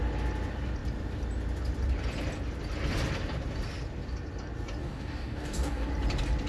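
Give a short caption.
Mercedes-Benz Citaro O530 bus's diesel engine running steadily under way, heard from inside the bus.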